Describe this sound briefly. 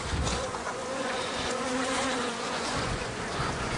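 Honeybees buzzing around an opened hive, a steady hum, with a few light knocks as a frame is handled.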